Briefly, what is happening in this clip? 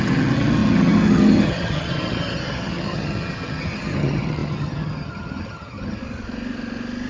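Honda XR 250 Tornado's single-cylinder four-stroke engine running while riding at low speed, its note rising and falling.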